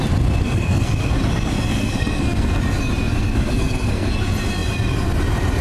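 Double-stack container well cars rolling past at close range: a steady, loud rumble of steel wheels on rail, with a thin high squeal from the wheels wavering over it.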